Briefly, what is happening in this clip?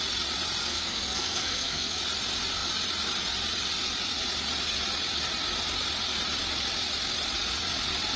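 Homemade band sawmill running steadily, a continuous machine drone with a strong high hiss.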